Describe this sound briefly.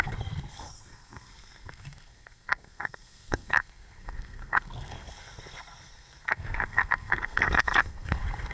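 Muffled underwater sound picked up by an action camera in its waterproof housing: low rumbling and gurgling of moving water that swells in two longer stretches, with many sharp clicks and knocks throughout.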